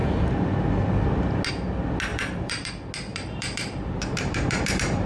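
Metal bar-end motorcycle mirror being handled and worked, its metal arm, joint and mirror head giving a run of sharp, irregular clicks and taps starting about one and a half seconds in.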